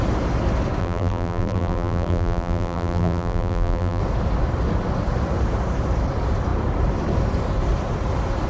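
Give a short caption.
A pilot boat's engine running under way alongside a moving container ship, with water rushing and churning between the two hulls.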